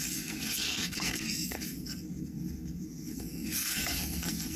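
A picture book's paper page being turned by hand: soft rustles about a second in and a brief, louder swish of paper near four seconds.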